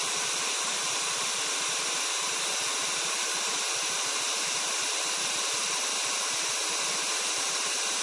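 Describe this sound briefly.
Steady hiss of hot gas streaming from a FINEPLACER hot gas rework system's nozzle as it works residual solder off the BGA pads, holding the same level throughout.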